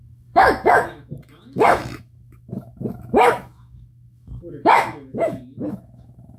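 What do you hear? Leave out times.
A dog barking repeatedly at the TV in short, sharp barks.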